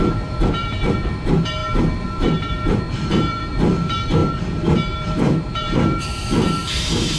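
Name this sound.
steam locomotive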